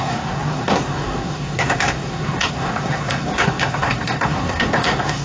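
Small screwdriver turning a 3mm screw into a 3D-printed model locomotive body: a string of light, irregular clicks and ticks, more frequent from about one and a half seconds in.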